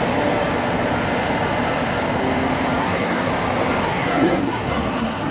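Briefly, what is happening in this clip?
New Holland CR9090 combine harvester running while cutting oats: a steady diesel engine and threshing drone with faint held tones.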